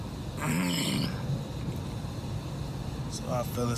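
A man's short, loud voiced grunt about half a second in, over the low steady rumble of a car's cabin.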